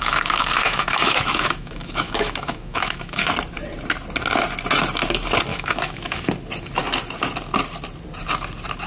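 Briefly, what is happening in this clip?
A fidget spinner's card box and clear plastic blister tray being handled and opened by hand: packaging crinkling and crackling, rustling and clicking throughout.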